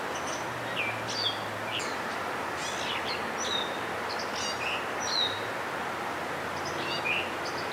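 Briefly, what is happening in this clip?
Birds singing, a scattered series of short whistled notes and chirps, some sliding downward, over a steady hiss of outdoor background noise.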